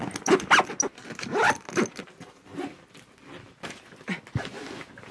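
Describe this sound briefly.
A woman's voice sped up into fast, garbled chattering, in short irregular bursts.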